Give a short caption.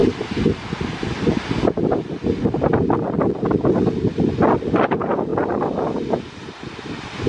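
Rushing waterfall, a loud, uneven noise that surges and falls.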